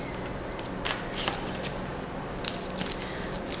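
Soft rustling of a wrapped soap bar's paper and plastic wrapping being handled, with scattered small clicks, a cluster about a second in and more near the end.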